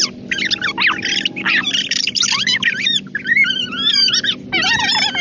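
Small birds chirping and twittering in quick, wavering phrases, over a faint steady low hum that fades out about four and a half seconds in.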